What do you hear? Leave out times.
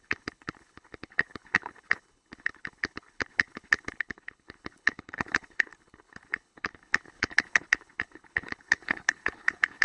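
Mountain bike riding fast over gravel and rough ground: a dense, uneven rattle of clicks and knocks from the bike and its tyres, with a low rumble under it.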